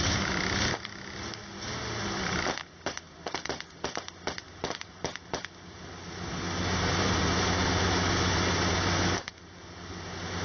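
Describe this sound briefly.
Studebaker M29C Weasel's six-cylinder flathead engine running while the tracked carrier moves at low speed, the throttle easing off and picking up again several times.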